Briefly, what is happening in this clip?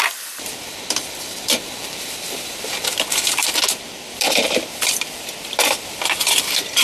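Equipment and boxes being set down and shifted about on a shelf: irregular knocks, clinks and rattles in scattered bursts.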